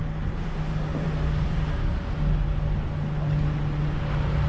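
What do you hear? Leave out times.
Car driving on a wet road in the rain.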